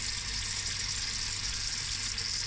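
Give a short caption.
Sausages sizzling in their fat on a metal baking tray in a hot oven: a steady hiss with fine crackling, over a low steady hum.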